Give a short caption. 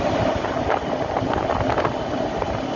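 Engine and road noise of a moving vehicle, with wind buffeting the microphone. It runs steadily.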